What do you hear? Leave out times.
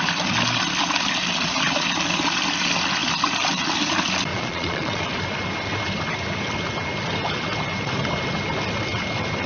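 Steady running water trickling and flowing.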